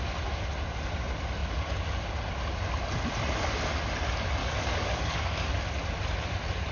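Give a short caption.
Shallow sea surf washing over sand and black basalt rocks, a steady hiss of water that swells and eases, over a constant low rumble.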